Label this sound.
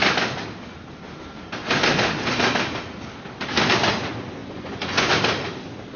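train wheels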